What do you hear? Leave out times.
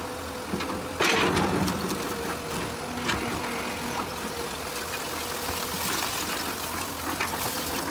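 Hyundai crawler excavator's diesel engine running steadily while it loads brick demolition rubble into a steel dump-truck bed.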